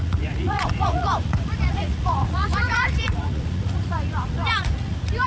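Beach volleyball rally: three sharp slaps of hands and forearms on the ball, the loudest about one and a half seconds in, over background voices and a low outdoor rumble.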